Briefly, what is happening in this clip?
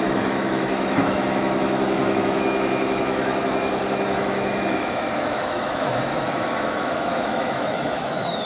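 Radio-controlled model construction vehicles at work.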